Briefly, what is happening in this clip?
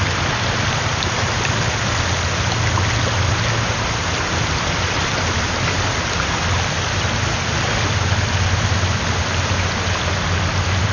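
Steady rush and lapping of river water around a canoe, with a low steady rumble underneath.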